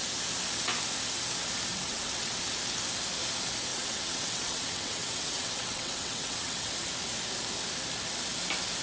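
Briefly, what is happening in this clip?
Artichoke hearts sizzling as they sauté in a hot skillet, with a few sharp ticks.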